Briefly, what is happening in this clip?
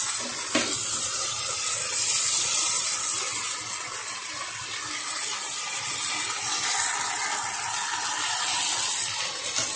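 Hot oil and tempering in a kadai sizzling with a steady high hiss as drained, boiled cassava pieces are scooped in with a metal slotted spoon.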